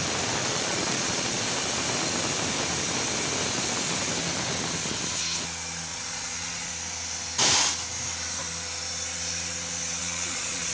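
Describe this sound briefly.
Vacuum sludge truck's engine and pump running steadily under a loud hiss of air.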